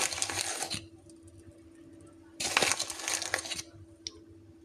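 Two bursts of crackling rustle, each about a second long, as chocolate vermicelli sprinkles are handled and scattered over the tops of mug cakes. A faint steady hum runs underneath.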